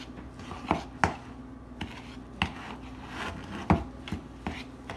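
A spoon stirring a stiff flour-and-salt dough in a bowl: soft scraping and squishing with irregular sharp knocks of the spoon against the bowl, the loudest about four seconds in.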